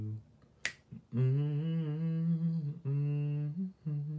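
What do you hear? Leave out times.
A man humming a wordless tune to himself in a low voice, holding notes in short phrases that step up and down in pitch with brief pauses between them.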